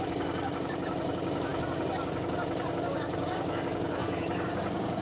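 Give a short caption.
A boat's engine running steadily, with people's voices chattering over it.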